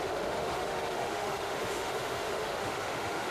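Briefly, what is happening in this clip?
Keikyu electric commuter train running at speed: steady wheel-and-rail running noise heard from inside the front car.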